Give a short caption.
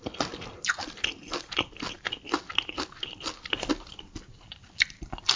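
A person chewing a mouthful of food close to the microphone.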